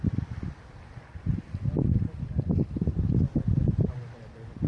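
Wind buffeting the microphone in irregular gusts, a low uneven rumble.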